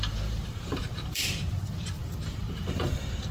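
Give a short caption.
Steel wheel nuts being handled and threaded by hand onto the wheel studs, giving scattered metallic clicks and clinks.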